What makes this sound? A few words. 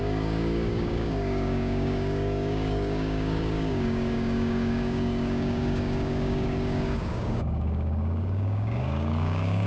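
truck engine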